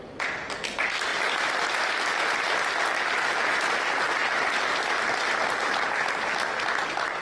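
Audience applauding: many people clapping at once, starting about half a second in, swelling to full strength about a second in, then holding steady.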